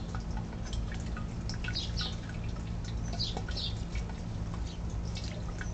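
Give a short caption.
House sparrows chirping.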